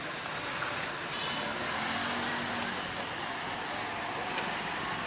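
Steady background road-traffic noise, with a faint short high tone like a distant horn about half a second in.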